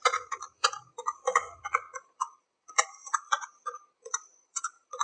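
Calculator keys being pressed in quick, irregular succession: about twenty short plastic clicks as a figure is keyed in.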